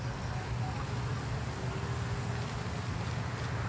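Steady low background rumble, even in level throughout, with no distinct events standing out.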